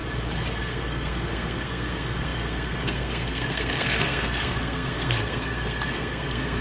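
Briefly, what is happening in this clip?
Steady low mechanical hum with a faint, thin high whine, and a few scattered clicks.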